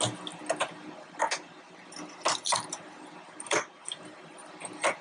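Irregular sharp metallic clicks and knocks, about eight in all, as a small screw and the X-axis motor are handled against the metal carriage of a laser engraver's gantry while a screw is being started.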